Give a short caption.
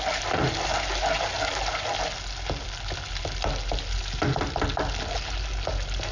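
Hot caramelised sugar sizzling and bubbling as chunks of butter melt into it, stirred with a wooden spoon.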